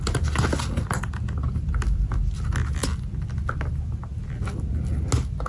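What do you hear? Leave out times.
Small screwdriver prying and scraping under the metal cover of a binder ring mechanism as it works loose.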